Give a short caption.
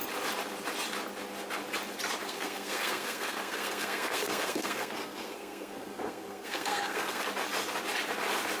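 A dog rummaging in a heap of cloth jackets, with the fabric rustling and scratching under its paws and nose in scattered short bursts. A louder thump comes late on. A steady low hum runs underneath.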